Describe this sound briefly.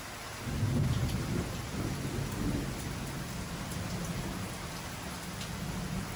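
Thunderstorm: steady heavy rain with rolling thunder.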